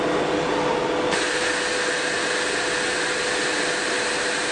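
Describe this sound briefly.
CNC router running its automatic tool-length measurement, with the spindle moving down over the tool-length sensor.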